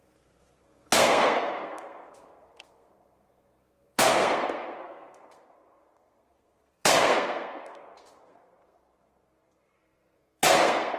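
Four pistol shots from a Glock 20 in 10mm, firing 230-grain hard-cast bullets through a Lone Wolf aftermarket barrel, roughly three seconds apart. Each shot rings out in a long echo that dies away over about two seconds.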